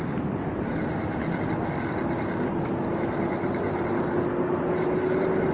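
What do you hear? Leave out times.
A distant motor vehicle engine running.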